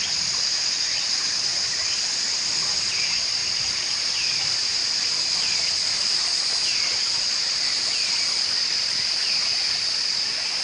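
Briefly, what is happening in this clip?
Steady high-pitched insect chorus in subtropical forest.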